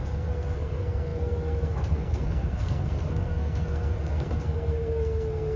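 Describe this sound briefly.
ADL Enviro 400 MMC bus heard from inside the saloon while under way: a steady low engine drone, with a whine that slides down in pitch several times as the bus pulls away and changes gear. Now and then the body gives a sharp knock or rattle.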